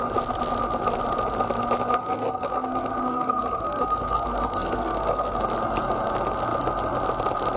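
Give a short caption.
Yamaha XJ6's inline-four engine running at low road speed and gentle revs, with road and wind noise and a steady high whine over it.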